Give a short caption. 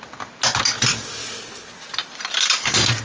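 Irregular small clicks and knocks of a diecast model car being worked on with a small screwdriver, its plastic and metal parts tapping and clattering.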